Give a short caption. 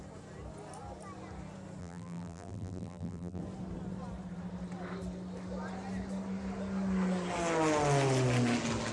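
Propeller engine of an aerobatic plane droning with a steady note that grows louder as it approaches.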